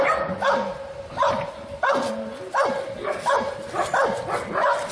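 A dog barking repeatedly and evenly: about eight short barks, each dropping in pitch, roughly one every 0.7 seconds.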